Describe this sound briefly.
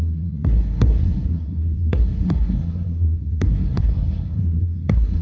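Film soundtrack.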